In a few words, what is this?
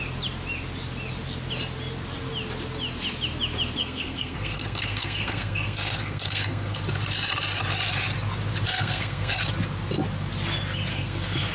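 digging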